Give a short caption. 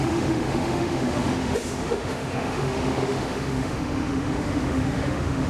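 Alstom NS-16 metro train running at speed, heard from inside the cab: a steady rumble of wheels on rail under a constant hum.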